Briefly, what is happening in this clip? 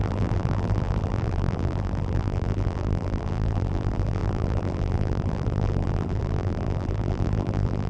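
Motorcycle engine running at road speed under heavy wind and road noise.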